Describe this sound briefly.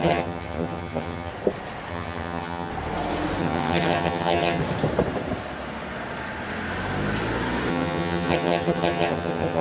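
Kintetsu 22000 and 12600 series electric limited express pulling away past a level crossing, its wheels clicking over rail joints in repeated bursts that fade as it recedes.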